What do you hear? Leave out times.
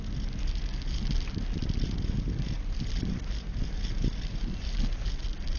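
Wind buffeting the microphone over the rumble of bicycle tyres rolling on rough asphalt, with a few small clicks and rattles from the bike.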